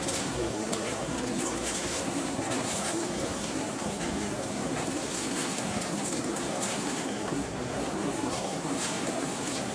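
Rotary-drum garbage truck running with its drum turning: a steady mechanical drone with a constant low hum. Bags of rubbish landing in the hopper add short rustles and thuds here and there.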